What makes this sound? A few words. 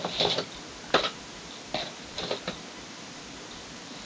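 handling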